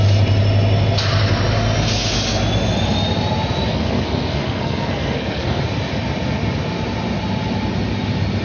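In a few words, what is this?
train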